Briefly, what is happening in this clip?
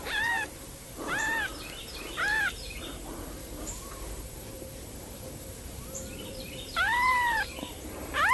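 Very young kitten mewing while being handled.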